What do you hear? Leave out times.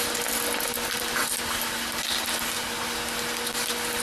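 Servo wires and their plastic extension plugs being handled: scattered small clicks and rustles.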